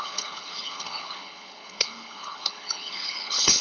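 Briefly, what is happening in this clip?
Steel surgical instruments, a needle holder and forceps, clicking and clinking while a stitch is placed into the pectineal ligament.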